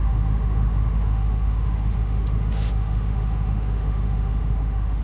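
BMW M6 Gran Coupe's V8 idling: a steady low rumble with a faint even hum, and a brief rustle a little before the middle.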